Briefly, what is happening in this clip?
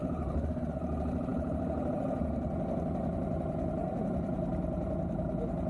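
Motorcycle being ridden at a steady pace: engine and road noise as one steady, unbroken drone.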